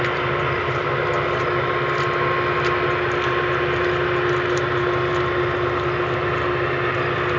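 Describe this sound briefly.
Diesel freight locomotives running with a steady whine over a low engine rumble, slowly growing louder as the train approaches.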